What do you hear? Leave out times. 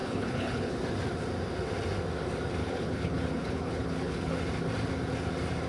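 Car engine and tyre noise heard from inside the cabin while driving: a steady hum over road rumble.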